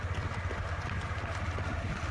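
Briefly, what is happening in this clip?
Running footsteps of a group of runners on a paved road, a quick irregular patter of shoe strikes, over a steady low rumble.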